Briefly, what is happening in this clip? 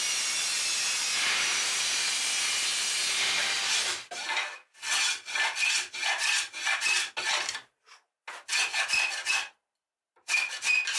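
Table saw running steadily as it rips a long strip of mahogany trim.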